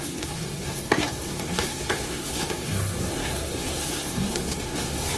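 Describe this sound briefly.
Onion-and-spice masala frying in oil in a stainless steel pan, sizzling steadily while a wooden spatula stirs and scrapes through it, with a few sharp knocks of the spatula against the pan.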